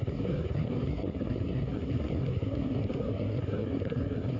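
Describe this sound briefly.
KTM 350 EXC-F dirt bike's single-cylinder four-stroke engine running steadily under throttle, with a few brief knocks from the bike over rough ground.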